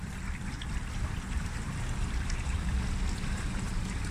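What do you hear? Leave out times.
Wind rumbling on a phone microphone over a steady rushing hiss.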